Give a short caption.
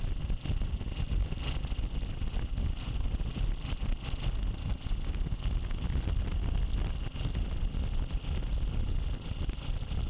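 Classic motorcycle riding along at steady road speed: the engine running under a constant rumble of wind on the microphone.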